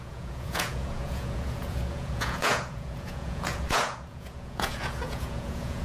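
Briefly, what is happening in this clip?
Inflated plastic bond balloons (bubble-plastic toy balloons) popping one after another.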